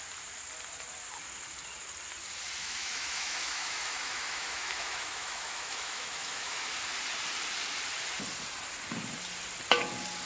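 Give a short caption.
Onions and green peppers frying in a large metal pan.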